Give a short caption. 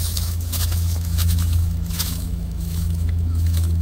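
Low steady outdoor rumble with faint rustling of dry leaves underfoot and a few light ticks.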